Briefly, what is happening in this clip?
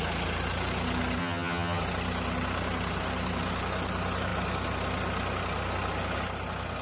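Farmtrac 60 tractor's three-cylinder diesel engine running steadily under load while it pulls a seed drill through sand.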